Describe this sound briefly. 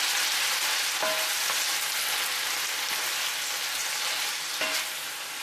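Whole prawns sizzling in hot oil in a pan with scallions and garlic, being turned over, with a few light clicks of the utensils.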